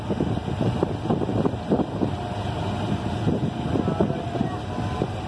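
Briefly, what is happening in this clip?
Auto rickshaw (tuk-tuk) driving along, its engine running steadily with frequent knocks and rattles from the body, heard from the passenger seat with wind on the microphone.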